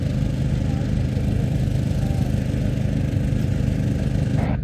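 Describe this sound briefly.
Small engine running steadily at idle, with an even low hum.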